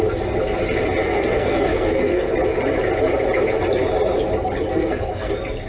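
Steady low underwater rumble with bubbling from a surface-supplied diving helmet's exhaust, muffled as heard by a camera underwater.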